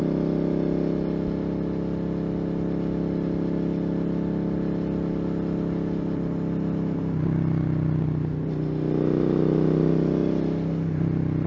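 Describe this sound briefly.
Motorcycle engine running while riding in traffic, its revs rising and falling several times with throttle and gear changes.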